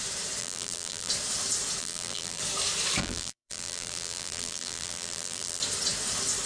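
Kitchen tap running cold water into a bowl of hot hard-boiled eggs, a steady splashing hiss. A low thump comes about three seconds in, just before the sound drops out for a moment.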